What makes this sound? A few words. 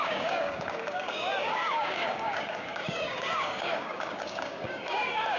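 voice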